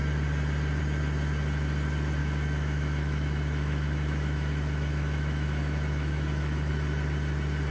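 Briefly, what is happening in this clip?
LS MT122 sub-compact tractor's 22 hp diesel driving a PTO wood chipper, running with a steady note.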